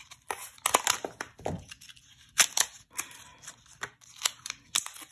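Plastic blister packaging crackling and clicking as a lip balm is pried out of its card backing: an irregular run of sharp clicks and crinkles with short pauses.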